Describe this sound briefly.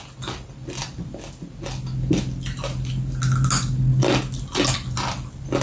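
Close-up mouth sounds of chewing and biting fried mackerel: small crunches and wet clicks.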